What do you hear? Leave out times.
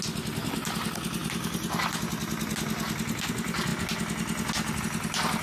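A steady low engine hum.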